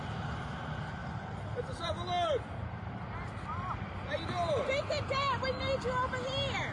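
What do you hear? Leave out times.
Road traffic going by close at hand, a truck among it.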